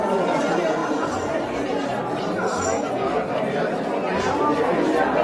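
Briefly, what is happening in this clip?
Many people talking at once: the overlapping chatter of a party crowd in a hall, with no single voice standing out.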